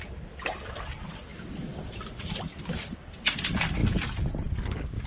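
Shallow rock-pool water splashing and sloshing as hands and a hand net stir through it, the splashes getting louder about halfway through; wind rumbles on the microphone underneath.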